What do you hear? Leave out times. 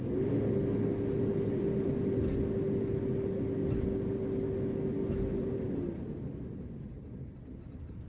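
A moving motor vehicle, heard from on board: a steady engine and road rumble.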